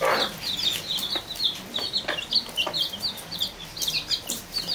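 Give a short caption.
Chicks peeping almost without a break in quick, high cheeps.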